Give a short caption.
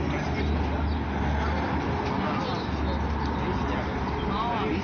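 Outdoor town-square ambience.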